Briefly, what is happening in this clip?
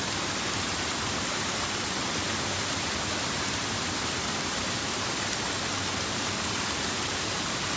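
Rushing river water, a steady full hiss.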